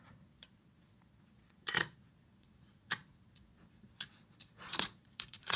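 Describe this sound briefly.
Steel marbles clicking as they pass one by one through a hand-held marble-gate prototype.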